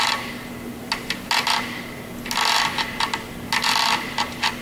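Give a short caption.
Irregular short mechanical clicks and creaks, some coming in quick clusters with a brief ringing tone, over a steady low hum.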